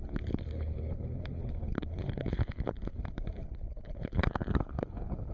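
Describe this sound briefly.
Raft running a big whitewater rapid: water rushing and waves slapping and breaking over the boat.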